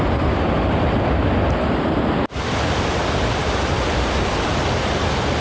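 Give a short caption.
Water rushing over a concrete river weir in a steady, even spill, heard up close.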